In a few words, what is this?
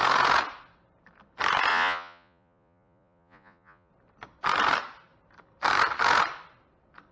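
impact wrench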